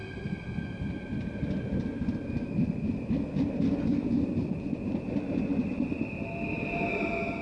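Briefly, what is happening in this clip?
NS electric passenger train running past along the platform: an electric whine from the traction equipment.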